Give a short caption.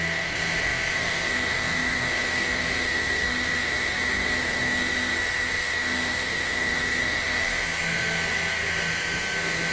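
Motor and propeller of a radio-controlled flying-wing model aircraft in flight, heard up close from a camera on the plane: a loud, steady high whine over a rush of air, its pitch shifting slightly a few times.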